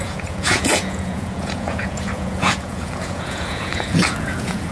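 Two dogs play-fighting, giving a few short sharp barks. The loudest two come close together about half a second in.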